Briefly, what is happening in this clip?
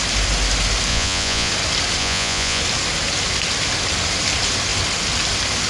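Heavy rain falling steadily onto a pond and grass: an even, dense hiss with a few sharper drop hits.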